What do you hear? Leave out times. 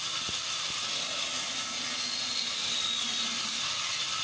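Band saw running steadily and cutting a wooden block into a sickle handle, the blade making a continuous high-pitched hiss as it runs through the wood.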